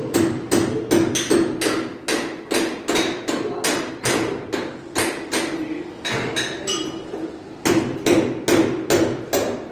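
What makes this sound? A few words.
hammer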